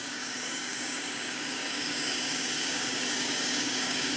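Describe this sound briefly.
Hot-air rework station blowing hot air onto a circuit-board MOSFET to reflow its solder.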